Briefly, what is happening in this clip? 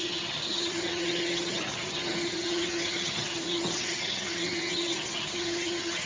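Steady blower noise from a flatbed cutting plotter's vacuum hold-down system.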